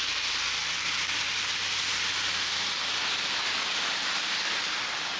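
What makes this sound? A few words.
rain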